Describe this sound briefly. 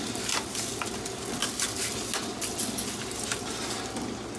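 Dry rub shaken from a plastic shaker bottle onto racks of ribs in a foil pan.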